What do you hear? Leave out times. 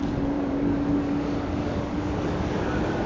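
A road vehicle accelerating.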